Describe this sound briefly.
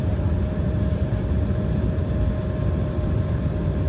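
Steady cabin noise inside an Embraer E175 airliner rolling on the ground after landing: a low rumble under a steady engine hum.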